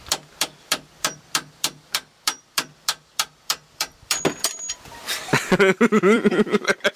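Hand ratchet wrench clicking at an even pace, about three clicks a second, as a bolt is turned on a car's front suspension. A man's voice comes in near the end.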